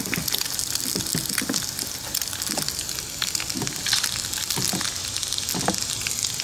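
Eggs sizzling and crackling in hot oil in a small skillet made from a tin can. A thin hand-carved spatula scrapes against the can's metal bottom in short strokes about once a second as it works under the eggs.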